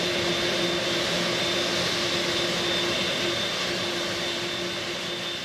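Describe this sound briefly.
Boeing 747-8's four GEnx-2B turbofans running at low taxi power as the jumbo jet rolls slowly toward the listener: a steady jet whine over a rushing noise, with a constant mid-pitched hum and a thin high tone.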